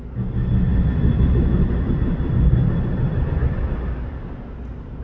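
Heavy diesel engine rumble that swells about half a second in, peaks near the middle and fades over the last second or so, with a faint steady high whine above it.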